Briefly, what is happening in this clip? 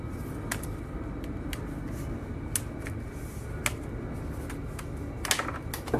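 Plastic pry tool working the bottom cover of a Gigabyte Aero 15 laptop loose.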